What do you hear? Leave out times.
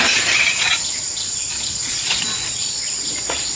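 Steady high chirring of insects.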